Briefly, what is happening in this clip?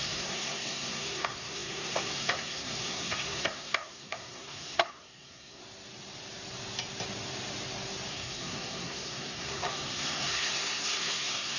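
Thin-sliced beef sizzling as it fries in a hot nonstick skillet, with a few sharp clicks of metal tongs.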